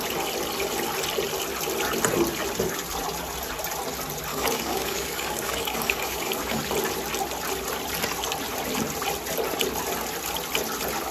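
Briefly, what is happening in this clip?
Steady rush of running water.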